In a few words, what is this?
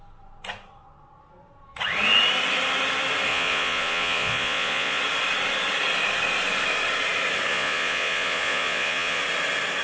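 hand mixer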